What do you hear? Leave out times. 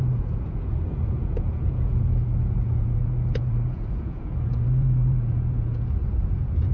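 Car engine and tyre noise on a snow-covered road, heard from inside the cabin: a steady low rumble, with the engine note rising and falling several times as the car speeds up and eases off.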